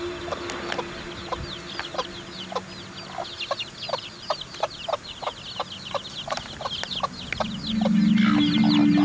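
Domestic chicks peeping in a quick high chorus of short falling chirps while the hen clucks in short low strokes. About seven and a half seconds in, a louder low drone comes in.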